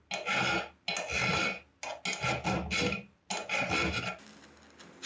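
Flat hand file rasping across the pin end in an antique Husqvarna meat grinder's crank arm, clamped in a vise, in a series of separate strokes with short pauses between them, stopping about four and a half seconds in.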